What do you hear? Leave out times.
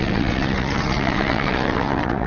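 Street traffic and rushing air heard from a moving electric scooter: a steady wash of noise.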